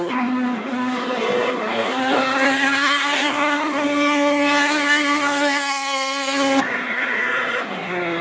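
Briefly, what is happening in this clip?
Racing cars' engines at high revs in several cut-together trackside passes: a Mercedes-Benz SLS AMG GT3's V8 and a BMW M3 E36 GTR. Each engine note rises through the gears and sweeps down as the car passes.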